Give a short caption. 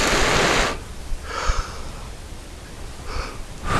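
Short, repeated breaths blown onto a cramp ball fungus (King Alfred's cake) held in the hand, to nurse an ember in it: about a dozen puffs.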